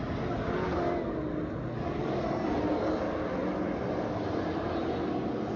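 USRA stock car V8 engines running loud on a dirt oval, their pitch rising and falling as the cars accelerate and lift.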